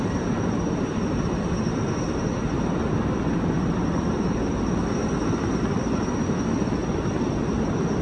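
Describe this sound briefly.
Helicopter running steadily, a dense continuous rotor-and-engine drone with a thin high whine held above it.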